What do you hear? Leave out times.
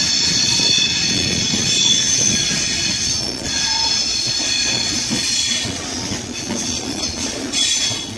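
Passenger coaches of an express train running past on the track, their wheels giving a steady high squeal over a rumble, with knocks as they cross rail joints.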